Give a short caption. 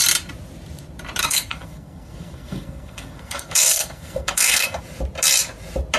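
Wrench tightening nylock nuts onto the bolts through an aluminum reel box.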